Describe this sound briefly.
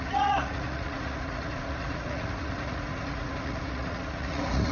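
Truck-mounted crane's diesel engine running steadily while it lowers a load, with several bursts of hissing air.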